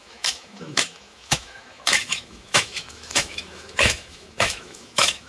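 Metal garden rake striking and breaking up dry, clumpy soil: a steady run of sharp, crunching strikes about twice a second.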